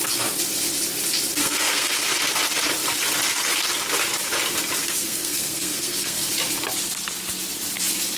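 Plastic bag of tortilla chips being opened and crinkled, with two loud bouts of crackling about one and a half and three and a half seconds in, then softer rustles and clicks.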